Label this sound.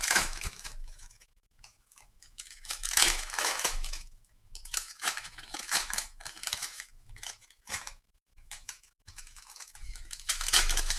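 foil wrapper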